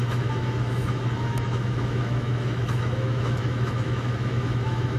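A steady low hum with a faint hiss over it, unchanging throughout.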